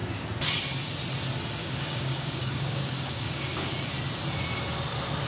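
Compressed air hissing through an air chuck into the valve stem of an 11R22.5 semi-truck tubeless tire as it is inflated; the loud steady hiss starts suddenly just under half a second in, over a steady low hum.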